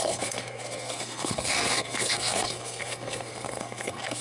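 Cardboard booster-pack box being torn and pried open by hand: tearing, scraping and crinkling with a few sharp snaps, the loudest rip about one and a half seconds in.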